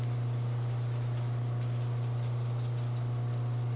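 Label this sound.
machine hum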